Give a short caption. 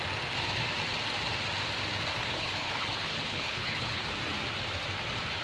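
H0-scale TGV-type model trainset running along Märklin C-track, a steady rolling rumble and hiss.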